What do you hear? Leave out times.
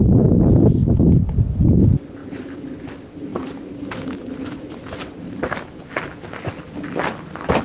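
A hiker's footsteps on a trail, one step after another.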